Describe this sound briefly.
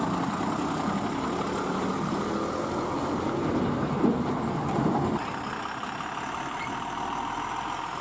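Heavy diesel lorries running slowly past over a rough, muddy road, engines and tyres steady.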